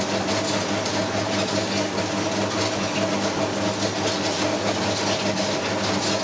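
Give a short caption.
Naswar tobacco grinding machine running steadily: a continuous mechanical hum with a light clatter.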